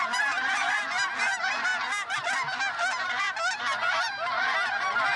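A large flock of geese honking, with many short calls overlapping in a continuous clamour.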